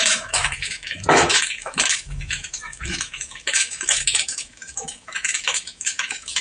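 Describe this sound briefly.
Slotted metal spatula scraping and turning fried rice in a wok.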